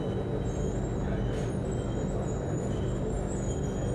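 Cabin sound of a Singapore MRT Circle Line train running between stations: a steady rumble of wheels on rail and traction-motor hum. Faint high-pitched wheel squeals come and go.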